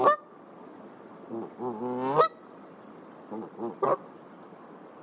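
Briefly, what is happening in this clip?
Canada goose honking in a long series of calls.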